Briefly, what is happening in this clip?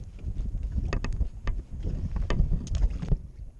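Clicks and knocks of a freshly caught perch being handled and unhooked in a small boat.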